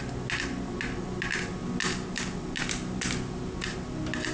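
Small plastic rhinestones clicking against a plastic palette as a tool picks through them: about a dozen light, irregularly spaced clicks.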